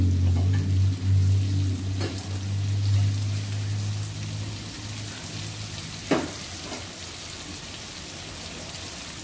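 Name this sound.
frying food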